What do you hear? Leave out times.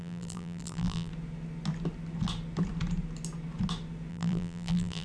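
Computer keyboard and mouse clicks, scattered and irregular.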